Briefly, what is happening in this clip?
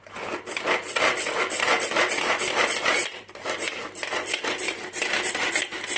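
Small handheld food chopper cutting onion.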